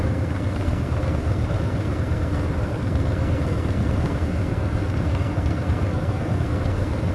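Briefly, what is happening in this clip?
Motorcycles idling at a standstill, the BMW R1200RT's boxer twin among them: a steady low hum throughout.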